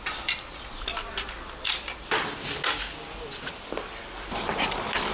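Scattered light clicks and taps of hard plastic parts of a Kärcher pressure-washer chassis cleaner being handled and snapped together. The sharpest click comes about three seconds in and another about five seconds in.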